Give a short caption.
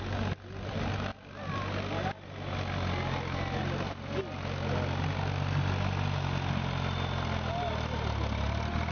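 A small tractor's engine running steadily as the tractor drives through mud.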